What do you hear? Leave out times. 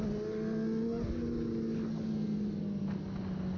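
Motorcycle engine held at steady high revs through a wheelie, its pitch sinking slowly as the throttle eases, over wind rush on the microphone.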